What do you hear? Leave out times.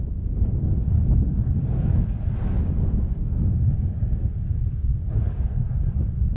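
Wind blowing across the camera's microphone.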